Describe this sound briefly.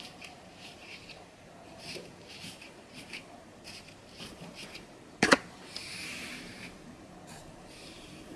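A long fingernail scratching a flaky, dandruff-covered scalp.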